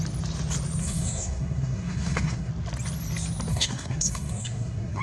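Young long-tailed macaque screaming in distress: a string of high, arching squeals, about five or six, each rising and falling. A steady low engine hum runs underneath.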